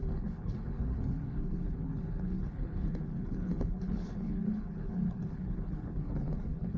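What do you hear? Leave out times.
John Deere 329E compact track loader's diesel engine working, its revs rising and falling, over a steady whine and a couple of sharp knocks.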